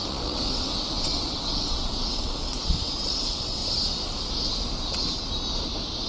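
Outdoor background noise: a steady low rumble under a faint high hiss, with one short thump a little over two and a half seconds in.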